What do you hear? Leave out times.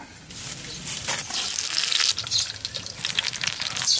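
Leaf-wrapped fish parcels sizzling and crackling on a hot clay plate over a fire.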